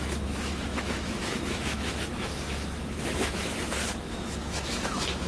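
Paper towel rustling and rubbing in the hand, in a few short bursts with the longest about three and a half seconds in, over a steady low hum.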